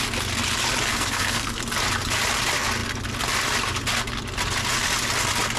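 Aluminium foil crinkling and crumpling continuously as it is folded by hand around a fish, over a steady low hum.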